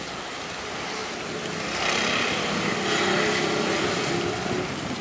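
A vehicle passing by, its engine drone swelling about one and a half seconds in and easing off about four and a half seconds in.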